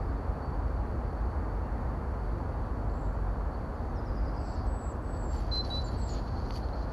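Steady low rumble of wind buffeting the microphone. In the second half come a few short, high bird chirps and whistles.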